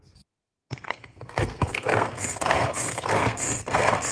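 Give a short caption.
Small food chopper with a glass bowl chopping red onion.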